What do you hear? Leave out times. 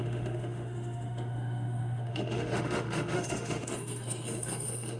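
Electric drill running steadily with a low hum and a fast even chatter as it drills a bolt hole through a landing-gear hinge.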